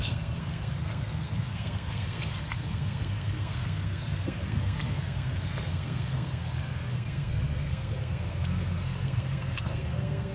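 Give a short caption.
Outdoor ambience.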